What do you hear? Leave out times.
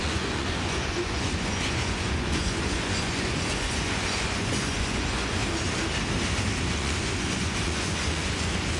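Freight cars rolling past close by: steel wheels on rail making a steady, loud rumble.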